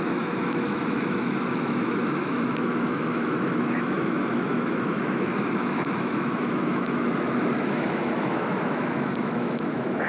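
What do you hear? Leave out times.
Steady low hum and rumble.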